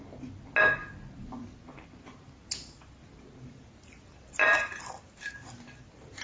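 Two sharp clinks of a small ceramic sauce cup knocking against a ceramic plate, about four seconds apart, each ringing briefly, with a few fainter ticks and clicks between them.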